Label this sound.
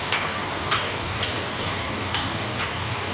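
spoon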